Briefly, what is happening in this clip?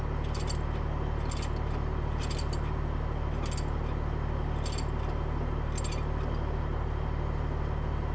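Diesel truck engine idling steadily under sharp metallic clicks.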